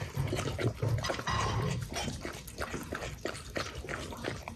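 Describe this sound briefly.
Dogs eating wet grain porridge from stainless steel bowls: a busy, irregular run of lapping and chewing clicks.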